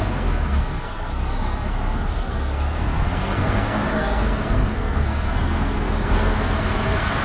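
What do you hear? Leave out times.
Steady low road and engine rumble of a car driving.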